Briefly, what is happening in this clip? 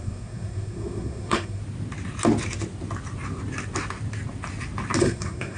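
Polished tumbled stones clicking against each other and a plastic tray as they are handled: a few sharp clicks.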